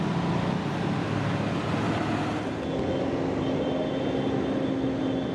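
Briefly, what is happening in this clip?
Tractors driving past in a parade with their diesel engines running.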